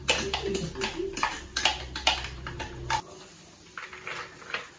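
Irregular plastic clicks and scrapes as a hand food chopper is tapped and scraped to empty chopped carrot into a plastic bowl. The clicks come thickly for about three seconds, then thin out to a few faint ones.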